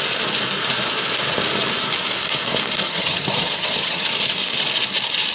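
Hexamine dinitrate mixed with sodium chloride burning with a yellow flame: a faint, steady hiss with many small crackles.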